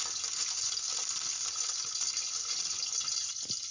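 Popcorn kernels sizzling in hot ghee inside a covered metal pan on a gas flame: a steady crackling hiss that eases a little near the end.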